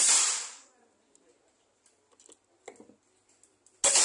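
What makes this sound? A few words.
air rifle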